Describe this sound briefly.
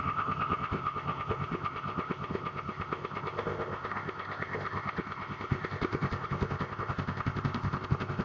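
Small engine of a motorized outrigger boat running steadily under way.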